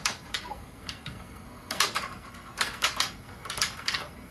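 Plastic puck of a toy tabletop hockey game clacking against the players' plastic strikers and the table's rails in quick, irregular hits, some in rapid pairs.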